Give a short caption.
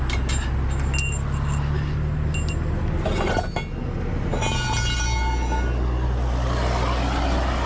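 Heavy steel tow-truck underlift fork heads clinking and clanking as they are handled and turned over on the pavement, some strikes ringing briefly, over the steady idle of a diesel truck engine.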